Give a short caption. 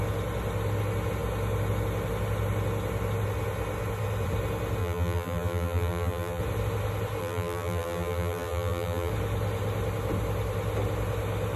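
Mercedes-Benz Actros truck's diesel engine idling steadily.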